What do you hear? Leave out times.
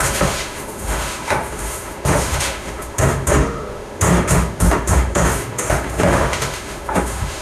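Hands rubbing chopped myoga, ginger and shiso leaves with salt in a stainless steel bowl: irregular rustling and squishing, with fingers now and then knocking against the metal bowl.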